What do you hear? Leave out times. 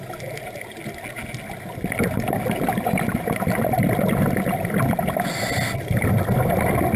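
Scuba regulator breathing underwater: a short hiss on each inhale.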